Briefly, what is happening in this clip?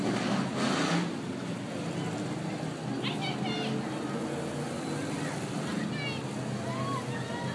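Race car engines running steadily as the cars circle the track, a continuous low drone throughout.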